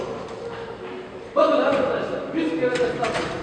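People talking in a crowded room, with a couple of short bursts of voice and a few sharp clicks or knocks about two and a half seconds in.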